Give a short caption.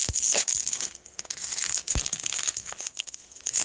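Foil-lined Pokémon booster pack wrapper being torn open and crinkled.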